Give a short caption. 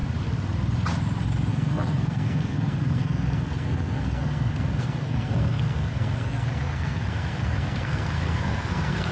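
A motor vehicle passing along the street.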